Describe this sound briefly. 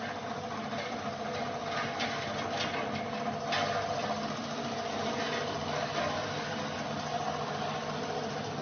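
A machine motor running steadily, with the hiss of a compressed-air paint spray gun over it.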